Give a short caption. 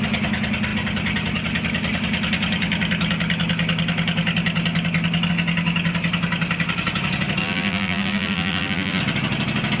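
Engine of a 1973 Ford 600 dump truck running steadily.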